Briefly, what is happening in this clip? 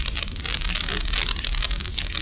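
Cabin noise of a car driving along an unpaved track, picked up by a dashcam's microphone: engine and tyre noise making a loud, continuous rumble and hiss.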